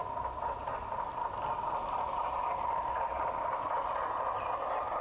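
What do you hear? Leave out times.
Garden-scale model freight train rolling past on its track, a steady rattling rumble of wagon wheels on the rails.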